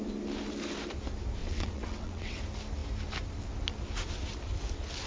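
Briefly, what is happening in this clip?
Clothing rustling as a T-shirt is pulled on and a fleece jacket is picked up, in scattered short brushes of fabric.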